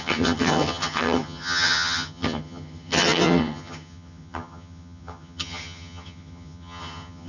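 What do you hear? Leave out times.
Scattered clinks and knocks of tableware during a meal: spoons and chopsticks against ceramic bowls and dishes.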